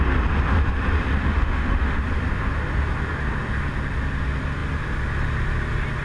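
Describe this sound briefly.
Personal watercraft engine pulling away and running at speed. Its pitch rises and falls with the throttle, over a heavy rumble of wind and rushing water.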